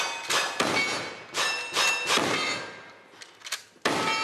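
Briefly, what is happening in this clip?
A string of quick gunshots at steel plate targets, a lever-action rifle among the guns. Each hit is answered by the ringing clang of steel.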